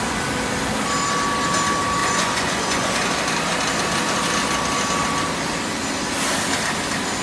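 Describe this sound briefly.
TCM fully automatic horizontal hydraulic baler running: a steady machine hum with a few faint whining tones that come and go.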